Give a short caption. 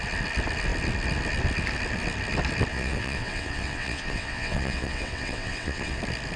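Wind rushing over a bike-mounted camera's microphone.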